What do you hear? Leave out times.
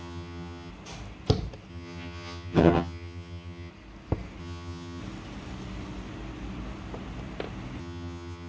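Steady low room hum.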